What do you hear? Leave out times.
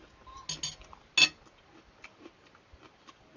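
Eating with metal chopsticks: quiet chewing and small clicks.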